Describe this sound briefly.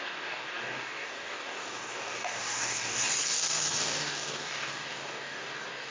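Empty coal hopper cars rolling past on the rails with a steady rumble and rattle.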